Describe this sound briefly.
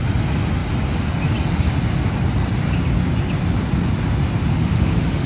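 Steady wind buffeting the microphone over the continuous wash of ocean surf on a rocky shore, a churning low rumble with no distinct events.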